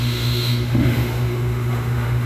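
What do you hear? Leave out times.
A steady low hum.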